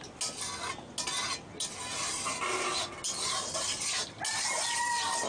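Metal utensil scraping and clinking against a steel pot of fish curry, in short irregular strokes. About three-quarters of the way in, a steady drawn-out pitched sound comes in and runs on to the end.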